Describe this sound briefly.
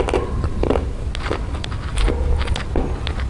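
Close-miked chewing of chicken wings and stewed eggplant: wet smacking with many short, sharp mouth clicks at an uneven pace.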